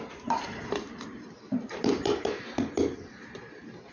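Steel plate and metal cooking pot clinking and knocking together as a baked semolina cake is flipped out onto the plate. A few light clicks come first, then a quick run of about six sharp metal knocks about two seconds in.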